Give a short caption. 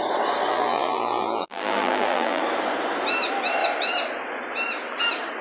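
A small bird chirping.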